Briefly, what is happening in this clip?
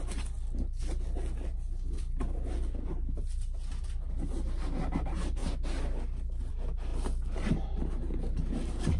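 Hands handling a cardboard box and its foam insert: foam scraping and rubbing against the box walls, with scattered light taps and knocks, over a steady low hum.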